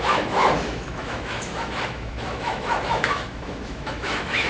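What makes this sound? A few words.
paint strokes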